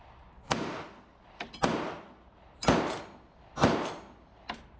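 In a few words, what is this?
gunshot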